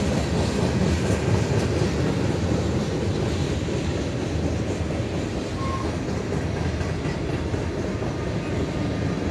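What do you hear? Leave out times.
Freight cars of a long freight train rolling past, a steady rumble of steel wheels on the rails.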